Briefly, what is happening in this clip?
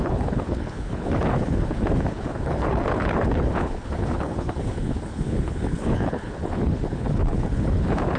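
Wind buffeting the microphone of a camera on a moving road bike, a loud rumbling rush that swells in gusts, mixed with tyre and road noise from the bike and the bunch of cyclists around it.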